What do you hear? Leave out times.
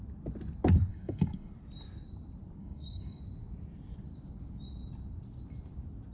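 Knocks and thumps of tackle being handled on the floor of an inflatable boat, about six of them.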